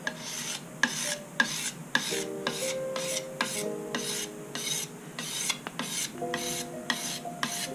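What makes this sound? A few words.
card scraper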